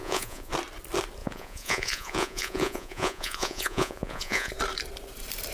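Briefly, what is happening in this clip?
Shaved blender ice mixed with milk powder being bitten and chewed. A rapid, continuous run of crisp crunches and crackles.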